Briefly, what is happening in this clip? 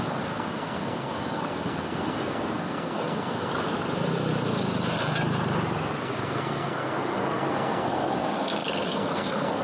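Road traffic passing on a street: cars and motorcycles driving by.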